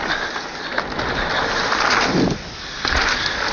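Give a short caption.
Wind buffeting the action camera's microphone and a mountain bike's tyres rolling over a dirt trail during a fast descent, a steady rush that surges and dips unevenly.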